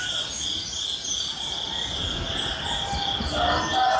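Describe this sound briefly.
Roosters crowing a few times over a steady, pulsing drone of insects, with a few short chirps and clicks.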